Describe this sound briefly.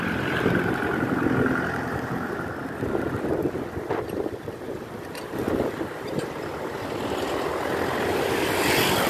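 Wind buffeting the microphone and street traffic going by, heard while riding along a city road.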